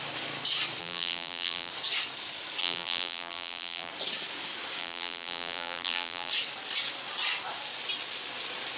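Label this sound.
wok frying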